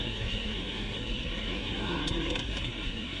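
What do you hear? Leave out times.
Dirt bike engine running under load, its revs rising and falling with the throttle.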